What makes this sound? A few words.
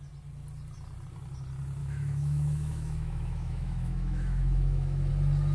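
engine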